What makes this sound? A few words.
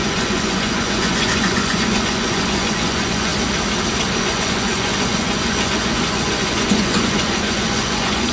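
lathe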